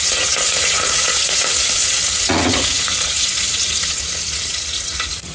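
A tempering of mustard seeds, cumin, garlic, curry leaves and dried red chillies sizzling in hot oil and ghee, with scattered crackles. A single knock comes about two and a half seconds in, after which the sizzle slowly dies down.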